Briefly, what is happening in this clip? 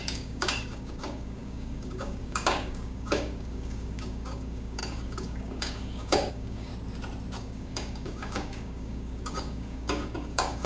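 Steel adjustable wrench clicking and clinking against a bolt on a lathe's quick-change gearbox as it is turned and refitted to the nut, in irregular metal ticks.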